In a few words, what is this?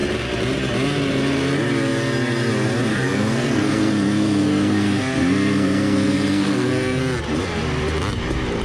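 motorcycle engine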